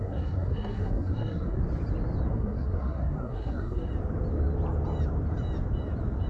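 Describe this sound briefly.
Outdoor ambience: a steady low rumble with small birds chirping here and there at high pitch.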